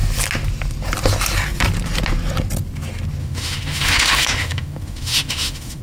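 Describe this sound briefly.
Paper pages of a book being turned and handled.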